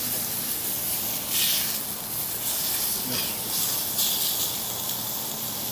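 Beef striploin steak sizzling in a hot pan: a steady frying hiss, briefly louder a few times.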